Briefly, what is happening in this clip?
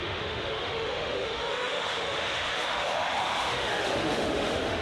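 F-15E Strike Eagle jet engines.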